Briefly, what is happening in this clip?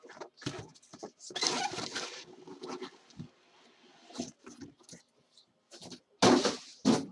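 Cardboard shipping case being opened by hand: irregular tearing and scraping noises.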